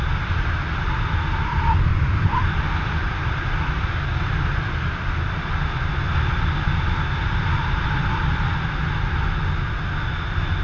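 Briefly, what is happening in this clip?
Steady wind rushing over the microphone of a camera carried by a paraglider in flight.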